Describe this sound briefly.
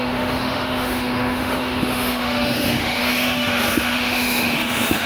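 Diesel tractor engine running steadily under load.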